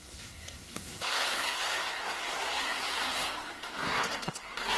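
Low wind rumble on the microphone. From about a second in it gives way to a steady hiss of skis sliding over snow, with a single sharp click a little after the middle.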